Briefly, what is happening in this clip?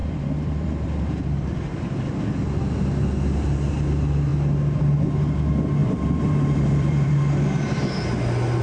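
A diesel train running alongside the platform, wheels clacking over the rail joints over a steady low engine drone.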